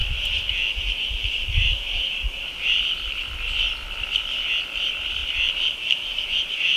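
Small tree frog calling with its throat sac puffing out: short high-pitched notes repeated at irregular intervals over a steady high-pitched night chorus.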